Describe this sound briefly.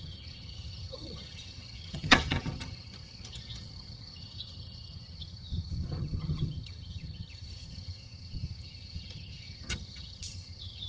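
Steady high-pitched insect chorus, with a low rumble swelling and fading and a few scattered sharp clicks.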